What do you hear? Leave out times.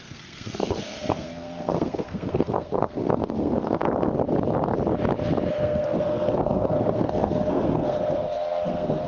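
The 200 cc engine of a large-scale model PZL-106 Kruk tow plane running at high throttle while towing a 3.3 m Zagi flying-wing glider aloft.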